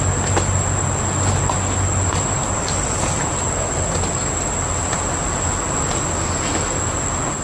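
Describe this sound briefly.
Steady high-pitched drone of insects in the forest, one unchanging tone, with a few light clicks scattered through it.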